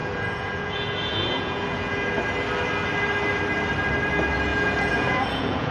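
Busy city street traffic noise, with a steady whine of several held pitches that stops about five seconds in.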